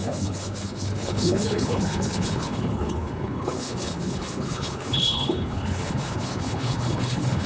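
Rhythmic rubbing strokes, about three a second, as the inside of a Maruti Suzuki Alto 800 rear brake drum is scuffed clean by hand, with a brief high squeak a little past halfway.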